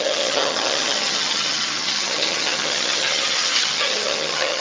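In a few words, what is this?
workshop noise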